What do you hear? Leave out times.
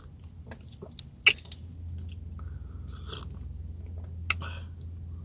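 A person chewing a mouthful of biscuit sandwich and sipping from a cup.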